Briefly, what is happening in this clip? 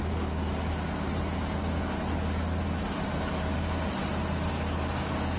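Scania R580 truck's V8 diesel engine running steadily, a deep, even drone with no change in speed.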